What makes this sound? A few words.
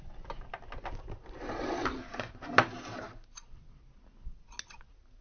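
sewing machine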